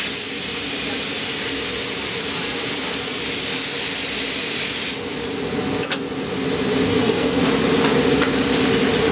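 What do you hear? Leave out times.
Steady hum and hiss of an STP 900-tonne aluminium high-pressure die-casting machine at work with its automatic ladle.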